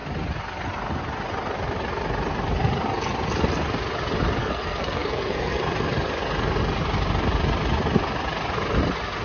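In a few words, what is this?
truck engine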